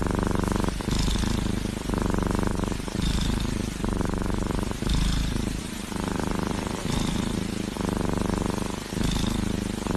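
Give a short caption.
Kitten purring loudly and close to the microphone.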